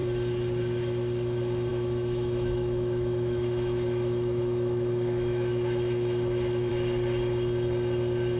Greentree Transmission Tower, St. Louis, Missouri, USA - Greentree Transmission Tower
Combined MS stereo and coil pick-up recording under power line transmission tower of overhead power lines and electric substation. Coil pick-up silenced from recording at 1 min.